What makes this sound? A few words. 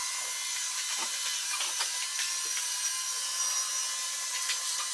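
robot vacuum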